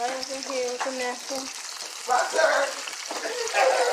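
Chicken pieces deep-frying in hot oil in a pot, a steady sizzle that swells louder twice, about two and a half and four seconds in.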